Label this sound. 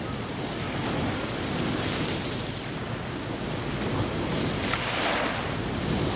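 ocean waves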